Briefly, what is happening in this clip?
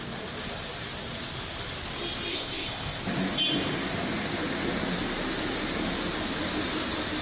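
Motor vehicles driving through floodwater on a street: a steady wash of splashing, churning water and traffic noise.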